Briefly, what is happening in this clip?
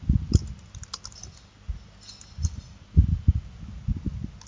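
Computer keyboard being typed on: faint, irregular keystrokes in short bursts with brief pauses between them.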